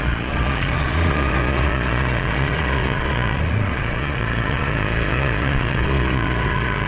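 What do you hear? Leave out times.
2019 Suzuki King Quad 750 ATV's single-cylinder engine running under way, its note rising and falling several times with the throttle.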